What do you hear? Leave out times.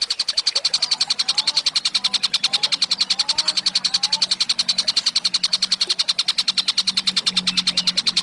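Tengkek buto (Javan kingfisher) calling in a fast, continuous rattle, played as a bird-training masteran recording.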